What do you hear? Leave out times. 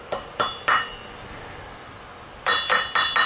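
A mallet tapping a gear and spacer down onto the nose of a Porsche 912 crankshaft, each strike giving a short metallic ring. About a dozen taps come in irregular groups, ending in a quick run of about six. The gear is a heated fit, driven home while still warm.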